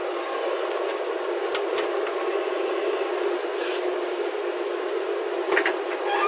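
JCB 3DX backhoe loader's diesel engine running steadily while loading soil, with a few sharp knocks about one and a half, three and a half and five and a half seconds in.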